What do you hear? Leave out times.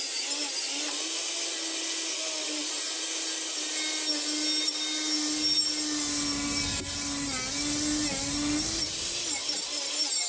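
Electric angle grinder running under load against the rusty metal frame of an old trolley, stripping rust. The motor's pitch wavers as the tool is pressed onto the metal.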